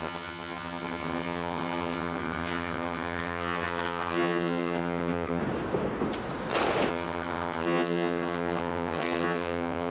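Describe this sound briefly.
Fireworks going off.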